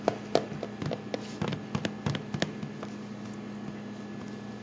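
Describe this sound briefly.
Fingertips dimpling oiled focaccia dough in a metal baking tray: a few scattered taps.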